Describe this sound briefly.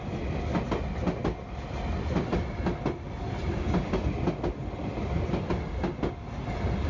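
A Japanese level-crossing warning bell rings steadily as a Sotetsu Line electric train runs over the crossing.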